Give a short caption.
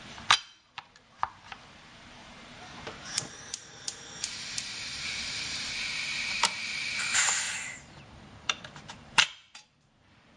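Stainless steel pots and a pressure cooker lid being handled, with clicks and metal knocks.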